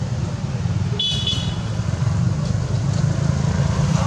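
Steady low rumble of road traffic, with one short high-pitched tone about a second in.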